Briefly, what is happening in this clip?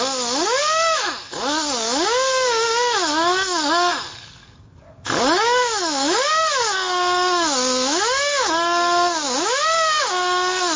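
Small right-angle die grinder with a medium-grit flap disc grinding the teeth of a steel kick-starter gear, deburring and rounding off their sharp edges. Its whine rises and falls in pitch as the disc is pressed onto each tooth and eased off.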